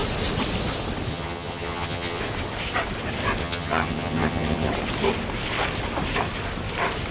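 Gray wolf making short, irregular calls, one after another, over a steady background hiss.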